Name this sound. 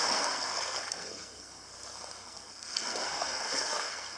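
waves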